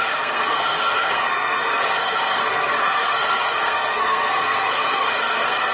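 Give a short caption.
Hose-fed soldering torch burning with a steady hiss and a faint whistle while it heats copper shutoff-valve joints for sweat-soldering.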